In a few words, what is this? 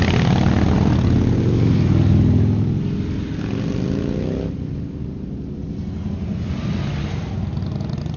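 motorcycle engine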